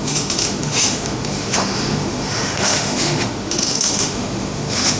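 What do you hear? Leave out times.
Small scissors snipping through craft paper while cutting out circles.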